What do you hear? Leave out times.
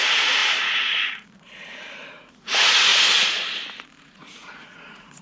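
Inflatable camping pillow being blown up by mouth: five long puffs of breath into the valve, with short pauses between to draw breath.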